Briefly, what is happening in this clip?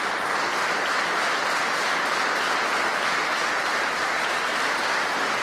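Audience applauding steadily.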